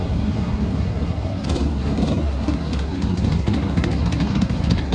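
Vehicle engines idling and creeping along in a queue, a steady low rumble. From about two seconds in, a motorcycle engine passing close by adds a rapid, uneven clatter of sharp firing pulses.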